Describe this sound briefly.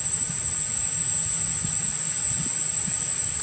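Insects calling in a continuous, unbroken high-pitched whine that holds one steady pitch, over a low background rumble.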